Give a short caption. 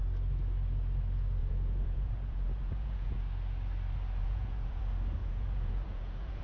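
Semi-truck diesel engine idling, a steady low rumble.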